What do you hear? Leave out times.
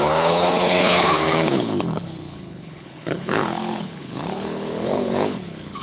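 KTM 1290 Super Duke R's V-twin engine breathing through a full titanium Austin Racing exhaust, revved hard again and again while the bike drifts.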